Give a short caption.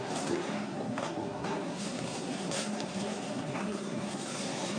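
Kitchen background: a steady hum with a few small clinks and knocks.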